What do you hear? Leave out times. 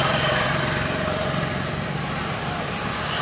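Steady low engine drone in the background.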